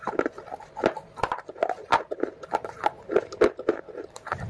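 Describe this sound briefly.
Pieces of a wet baked clay pot being bitten and chewed: a dense, irregular run of sharp crunches and crackles.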